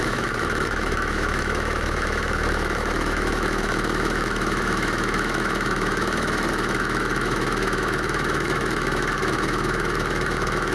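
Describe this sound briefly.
Pietenpol Air Camper's engine and propeller running at low power.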